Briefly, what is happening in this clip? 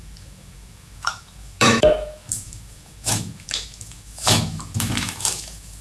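Thick purple slime with small beads mixed in, squeezed and kneaded by hand.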